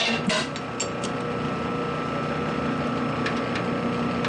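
Metal clatter of a steel chuck key being handled and fitted into a four-jaw lathe chuck in the first half-second, then a couple of sharp clicks about a second in. Under it runs a steady machine-shop hum.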